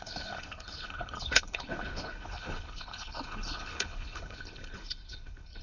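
Water running from a small sink faucet fed by the fresh-water tank and draining away through the sink, a steady light wash, with a sharp click about one and a half seconds in.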